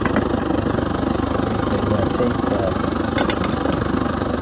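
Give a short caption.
Vintage Primus 71 pressurised petrol stove burning with a steady rushing hiss, while a thin aluminium windshield and pot clink onto it several times.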